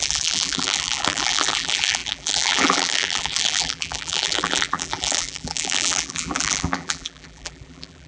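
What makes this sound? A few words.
foil wrapper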